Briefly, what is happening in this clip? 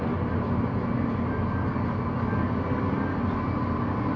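Jet engines of a Boeing 757-200 running at idle as it taxis: a steady rush with a high whine in it.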